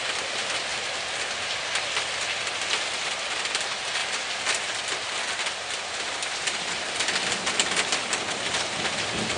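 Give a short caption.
Steady heavy rain falling, with many close raindrop hits.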